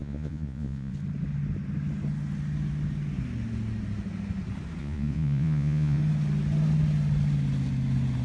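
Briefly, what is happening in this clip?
Land Rover Discovery engine revving as the 4x4 drives through shallow lake water, its pitch rising and falling several times with throttle and gear changes.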